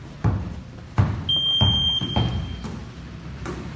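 Dull thuds of a basketball being bounced and players' feet landing on the floor, four strong ones in the first two and a half seconds. A steady high-pitched beep starts about one and a half seconds in and lasts over a second.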